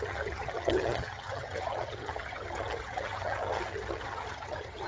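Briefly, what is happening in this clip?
Shallow river flowing over a riffle, a steady babbling of moving water.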